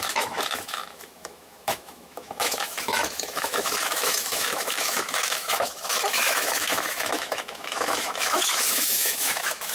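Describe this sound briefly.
A cardboard box being opened by hand.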